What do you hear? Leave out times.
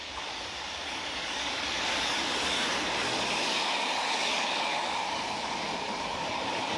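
Class 37 diesel locomotive 37175, with its English Electric engine, passing with a train.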